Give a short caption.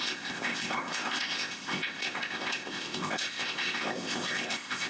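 Locomotive 1000 nut-cracking machine running steadily while it strips the fibrous husks from tropical almonds, with irregular sharp cracks and clicks from the nuts and husk pieces.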